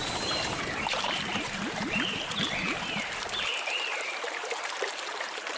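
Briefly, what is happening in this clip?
Water running and trickling steadily, with several short high chirps over it.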